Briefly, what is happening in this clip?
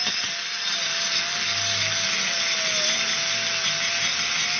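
Handheld angle grinder running steadily as its abrasive disc grinds across a large steel truck gear: a constant motor whine over the hiss of the disc biting the metal.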